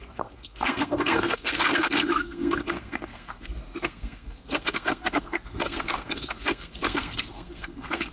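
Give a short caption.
Small engine parts being scrubbed with a brush and handled in a metal washing tray.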